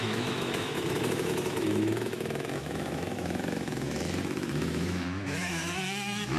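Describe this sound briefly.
250 two-stroke dirt bike engine being ridden hard.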